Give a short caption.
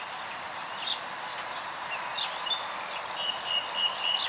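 Steady rain falling, with several birds singing throughout in many short, high chirps and trills.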